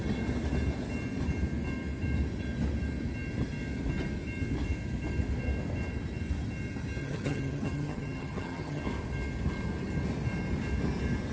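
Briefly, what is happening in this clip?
Freight train of tank cars rolling past: a steady, loud rumble of steel wheels on rail, with a few thin, steady high ringing tones above it.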